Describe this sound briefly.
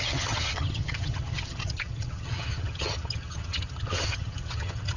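People eating, with scattered soft clicks and crunches of chewing and handling food.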